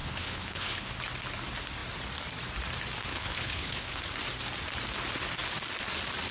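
Steady rain falling on trees and fallen leaves, with many small drops tapping. About five and a half seconds in, a louder rustle of footsteps through the wet fallen leaves.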